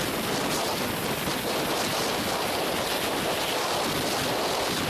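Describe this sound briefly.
Strong, gusty wind blowing across the microphone as a steady, loud rushing noise, with the wash of wind-whipped surf mixed in.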